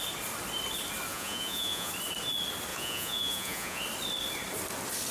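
A small songbird singing a run of short high notes, about two a second, alternating between two pitches, over steady outdoor background noise. A single sharp click about two and a half seconds in.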